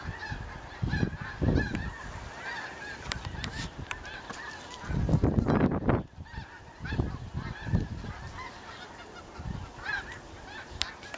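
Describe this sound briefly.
A large flock of snow geese calling in flight overhead, a continuous chorus of many overlapping honks. Several low rumbling bursts come and go over it.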